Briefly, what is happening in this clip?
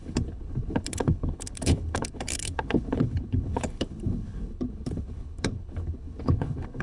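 Metal tools and screws clicking, clinking and knocking against the plastic housing and trim under a car's dashboard while the blower fan is being unbolted.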